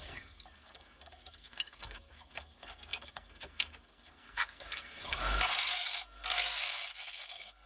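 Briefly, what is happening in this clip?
A bowl gouge cutting the inside of a spinning bowl on a wood lathe, through wood and epoxy resin fill, with a steady hiss of cutting.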